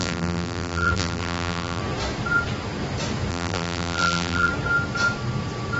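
Mobile phone keypad beeping as keys are pressed: short single-pitch beeps at irregular intervals, several in quick succession about three and a half to four and a half seconds in. Faint regular clicks about once a second run underneath.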